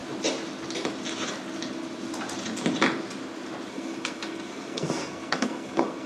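Scattered clicks, knocks and rustles of small objects being handled close to the microphone, the loudest knock about halfway through, over a steady low hum.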